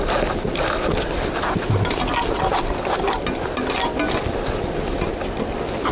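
Irregular clicks, knocks and scrapes of boots and trekking-pole tips on rock and crusted snow as hikers pick their way downhill.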